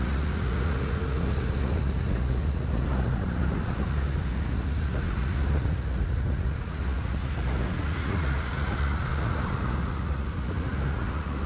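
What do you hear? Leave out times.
Loud, steady low rush of wind over the microphone of a moving scooter, mixed with road and traffic noise.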